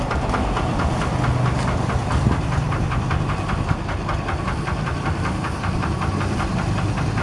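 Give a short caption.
Single-cylinder diesel engine of a two-wheel hand tractor running steadily, with a rapid, even knocking clatter.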